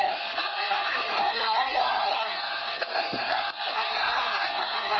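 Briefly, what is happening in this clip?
A loud, continuous crowd of many voices shouting and cheering at once: spectators and coaches urging tug-of-war teams on during a pull.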